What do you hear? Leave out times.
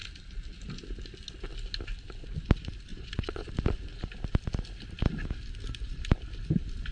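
Underwater crackling: a dense, irregular run of sharp clicks and pops over a low rumble, heard through a camera under water among reef rocks.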